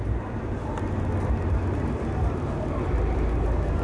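Low, steady rumble with faint hiss, at a moderate level: background noise with no distinct events.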